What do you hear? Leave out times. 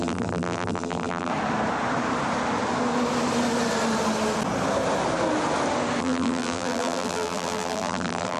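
Traffic on a wet dual carriageway: army trucks, lorries and cars passing in a steady stream, with tyre hiss and engine tones that drop in pitch as each heavy vehicle goes by.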